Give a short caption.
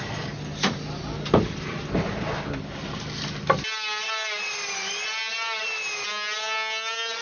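A few wooden knocks and clicks as glued scrap-wood strips are clamped.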